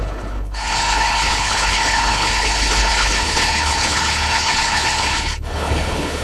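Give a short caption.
MAN truck's wheels turning on the steel rollers of a rolling-road dynamometer, a steady whine over hiss.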